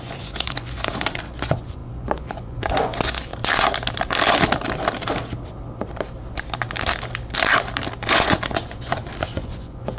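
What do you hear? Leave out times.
Trading card pack wrappers being torn open and crinkled in irregular bursts, one after another.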